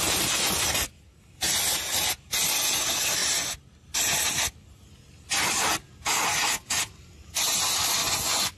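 Compressed-air blow gun hissing in about eight short blasts, stopping and starting, as it blows dust and grit out of a car's rear brake caliper.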